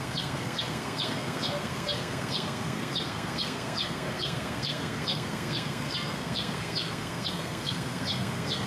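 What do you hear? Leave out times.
Steady high chirping from a small animal.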